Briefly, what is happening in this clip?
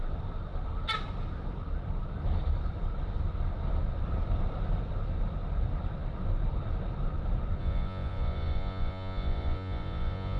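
Steady wind and engine rumble from a motorcycle riding through traffic.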